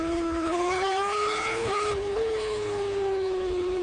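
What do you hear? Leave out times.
Ferrari F2012 Formula One car's 2.4-litre V8 heard from the onboard camera, revving up through the gears in short climbing steps and dropping away steeply under braking for corners several times.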